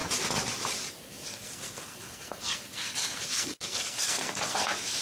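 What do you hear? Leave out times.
Paper rustling as the pages of a printed instruction booklet are handled and turned, in soft irregular rustles.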